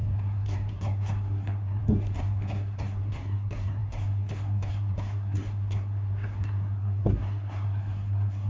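Light irregular clicks and ticks from handling a handheld steam cleaner's nozzle and cloth cover, over a steady low hum. There are two slightly louder knocks, about two and seven seconds in.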